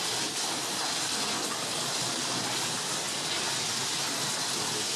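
Slot cars running laps on a wooden track, a steady hiss of their small electric motors and wheels on the wood.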